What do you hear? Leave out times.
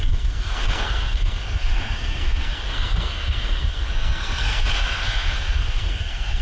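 Wind buffeting the microphone with a gusty rumble, over small waves washing and fizzing onto the sand.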